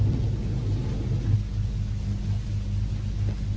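Steady low rumble with a faint pulsing hum under an even hiss, with a faint click near the end.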